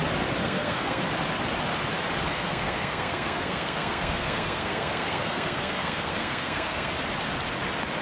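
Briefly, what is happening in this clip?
Steady rush of creek water tumbling over rocks and cascades, an even hiss with no separate splashes.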